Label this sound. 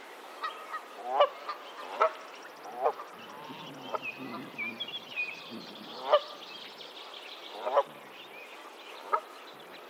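goose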